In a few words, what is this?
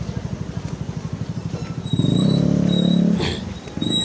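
motorcycle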